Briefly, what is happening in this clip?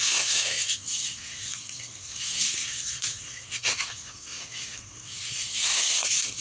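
Leaves and dry vegetation rustling in irregular bursts, with a few sharp snaps or cracks.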